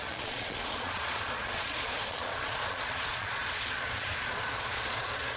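Jet engines of an Airbus A330 airliner running at high power as it rolls down the runway: a steady broad rush that grows a little louder about halfway through.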